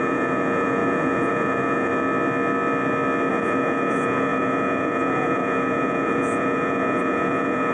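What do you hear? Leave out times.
Airbus A320 jet engine and airflow heard inside the cabin during the climb-out after takeoff: a loud, steady drone of several held hum pitches over a rushing roar.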